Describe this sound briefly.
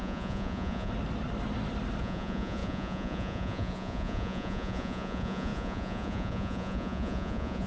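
Heavy truck's diesel engine running, heard from inside the cab as the truck moves slowly.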